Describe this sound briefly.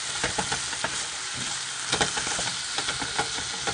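Sliced zucchini sizzling in a nonstick frying pan while being stirred and turned with a wooden spatula: a steady frying hiss with frequent short scrapes and taps of the spatula against the pan.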